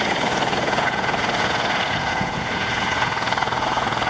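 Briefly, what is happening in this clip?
Eurocopter EC130 helicopter flying and hovering close by: steady rotor and engine noise with a high whine running through it.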